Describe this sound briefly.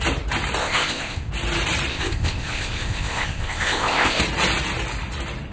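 Paper wrapper of a sterile glove pack rustling and crinkling as it is unfolded and handled.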